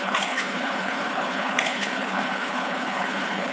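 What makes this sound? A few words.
camera shutter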